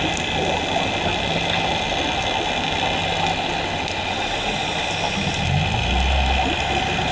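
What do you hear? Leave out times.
Underwater ambience of a scuba dive: a steady watery hiss, broken by a few short rushes of exhaled bubbles from the diver's regulator.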